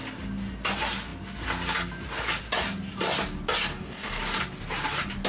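Metal cutlery scraping and knocking against a plastic mixing bowl in irregular strokes, a few each second, while sugar and margarine are creamed together by hand.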